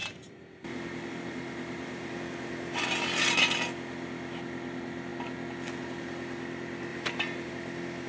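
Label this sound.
power tool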